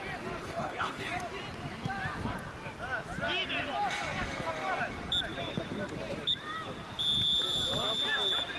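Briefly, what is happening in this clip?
Players' voices calling out across an outdoor football pitch.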